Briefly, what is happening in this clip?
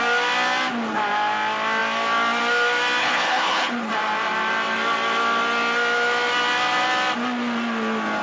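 A race car's engine running hard at a hillclimb, its note falling and rising as it brakes and accelerates through a bend.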